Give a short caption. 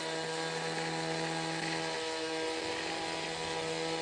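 Concrete saw cutting through a concrete patio slab, its motor running at a steady high pitch.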